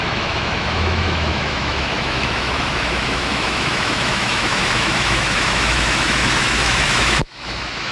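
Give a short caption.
Water spilling down a small stepped stone cascade into a shallow pool, a steady rushing splash.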